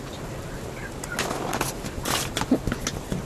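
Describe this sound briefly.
Light taps and pats of hands working play clay on a wooden tabletop.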